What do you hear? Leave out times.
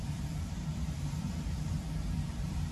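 Steady low mechanical hum with a faint hiss underneath.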